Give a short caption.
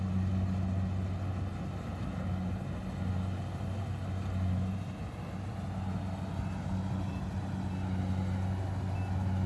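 Rice combine harvester's engine running steadily as the machine works across the field, a deep, even hum that swells and eases slightly now and then.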